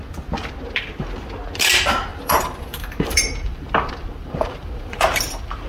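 Footsteps crunching over debris on a hard floor at a walking pace, about one step every two-thirds of a second, the sharpest crunch about one and a half seconds in.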